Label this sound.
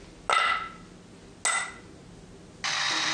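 milling machine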